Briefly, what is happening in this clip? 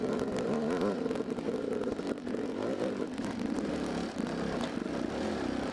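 Dirt bike engine running on a bumpy single-track trail, its pitch rising and falling as the throttle is opened and closed, with frequent knocks and rattles from the bike over the rough ground.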